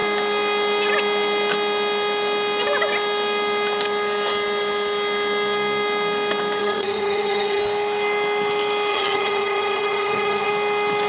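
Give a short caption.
A woodworking jointer (surface planer) running with a steady motor and cutterhead hum while a hardwood board is pushed over its knives. Hissing shaving noise comes and goes in several stretches as the board is passed over the cutter.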